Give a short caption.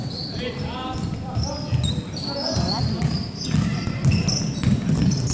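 Indoor basketball game: a ball bouncing on a wooden court, with players' footfalls and indistinct calls in a large gym.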